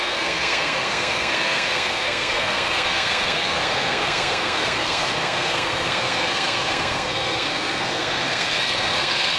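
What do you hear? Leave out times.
Airbus A330-200's jet engines fading as it climbs away.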